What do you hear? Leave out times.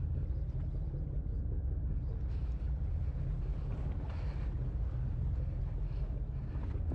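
Steady low rumble of wind buffeting the microphone on a boat at sea, mixed with the boat's running noise and the wash of the water.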